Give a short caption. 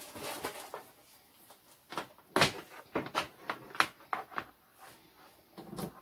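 Kitchen handling sounds: a run of clicks, knocks and rustling as poultry seasoning is shaken over chicken thighs in a NuWave countertop oven.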